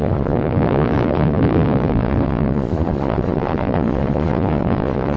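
Wind buffeting the microphone, a steady rough rush, with breaking surf behind it.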